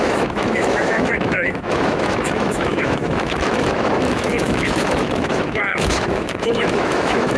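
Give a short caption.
Strong wind battering a phone microphone in continuous rough, crackling gusts.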